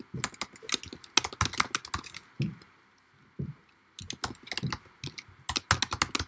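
Typing on a computer keyboard: irregular keystroke clicks, stopping for about a second midway, then a quick run of keystrokes near the end.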